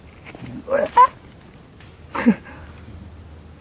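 Three short animal calls, two close together about a second in and a longer one falling in pitch near the middle, over a steady high insect drone.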